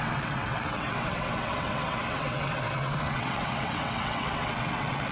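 Handheld gas torch burning with a steady hiss while shrinking heat-shrink tubing onto a crimped battery cable lug, over a low steady hum.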